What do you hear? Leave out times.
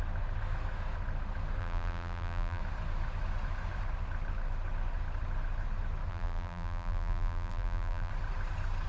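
Steady driving noise of a car at road speed: low engine and tyre rumble with wind rushing over a hood-mounted microphone.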